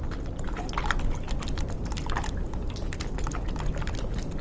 there are a few meters of non frozen water under the bridge
Griūtys, Lithuania, 1 March 2019, 15:30